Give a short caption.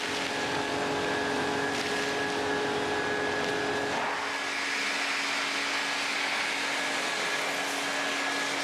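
Pressure washer spraying water in a steady hiss over the constant hum of its pump motor.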